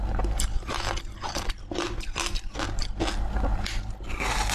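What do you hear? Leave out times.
Ice being bitten and chewed: a dense run of sharp crunches and crackles from a thin frozen slab.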